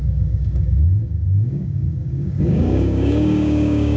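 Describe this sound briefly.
Ford 351 V8 with Holley Sniper fuel injection in a 1966 Fairlane 500, idling with a deep uneven rumble at the drag-strip starting line.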